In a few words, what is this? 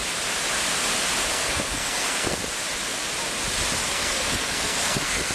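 sea surf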